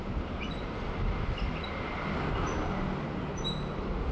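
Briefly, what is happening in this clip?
Street noise while riding a bicycle through a city.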